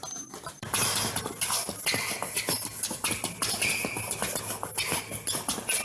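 Rapid footsteps of sneakers tapping a hard floor during a quick agility-ladder footwork drill, many light taps a second, getting louder about half a second in, over a steady low hum.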